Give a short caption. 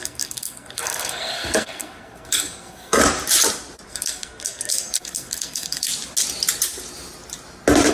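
Flexible metal armored cable rattling and scraping as it is fed through a hole in a cabinet and handled.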